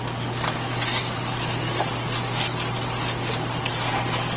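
Scissors cutting through card stock: a few faint, irregular snips over a steady low hum.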